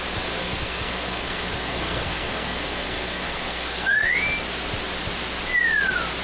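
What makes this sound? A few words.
whistle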